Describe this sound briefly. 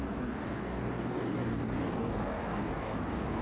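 Road traffic: a steady wash of tyre and engine noise from passing cars that swells and fades.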